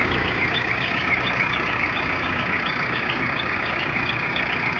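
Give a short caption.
ACE backhoe loader's diesel engine running steadily, with a fine regular ticking over the engine noise.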